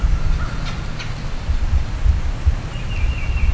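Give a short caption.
Wild birds calling from the woods edge, with several short repeated songbird phrases and a few sharper, harsher calls, over a steady low hum.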